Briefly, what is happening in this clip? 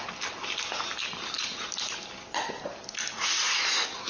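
Close-up eating sounds: a man chewing and biting mouthfuls of rice and braised beef, with dense small wet clicks throughout.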